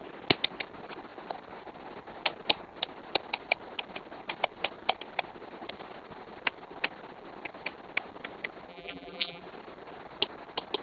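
A stylus tip tapping and clicking on a tablet's glass screen while handwriting: a run of light, irregular ticks over a steady low hiss.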